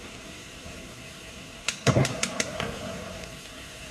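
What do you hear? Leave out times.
Dried anchovies stir-frying in a nonstick wok, sizzling and rustling as two wooden spoons toss them, with irregular taps and scrapes of the wood against the pan.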